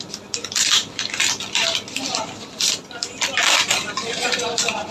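Brown paper pattern rustling and crinkling in short bursts as it is folded and pressed flat by hand to close a bust dart.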